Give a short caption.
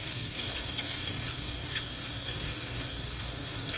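Water running from a kitchen faucet into a saucepan, filling it in a steady stream.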